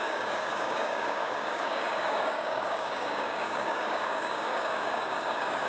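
Hose-fed propane torch burning steadily with a constant hissing rush as its flame is played along green bamboo to heat-treat it.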